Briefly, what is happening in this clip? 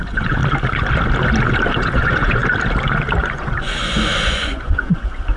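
Scuba diver breathing through a regulator, heard underwater.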